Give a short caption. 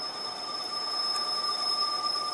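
Lathe parting tool squealing as it cuts a spacer ring off metal tube stock. The squeal is a steady high tone with a thinner whistle above it over a hiss of cutting.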